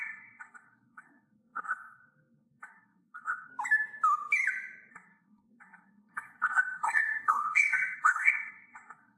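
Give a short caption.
Straw-headed bulbul (cucak rowo) singing.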